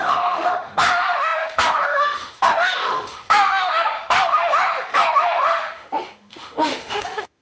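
Pug barking and yowling in a run of drawn-out calls with wavering pitch, about one a second, ending with a few shorter barks. It is barking at its own reflection in a mirror.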